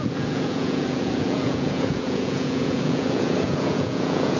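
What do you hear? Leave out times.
A steady low motor drone holding one even pitch, with a rumble of wind on the microphone.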